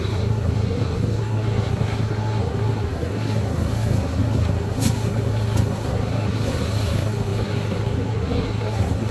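A steady low mechanical hum throughout, with one sharp click about five seconds in.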